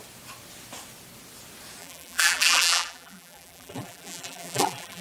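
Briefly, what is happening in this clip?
Handling noise from a plastic curling iron being worked in the hair.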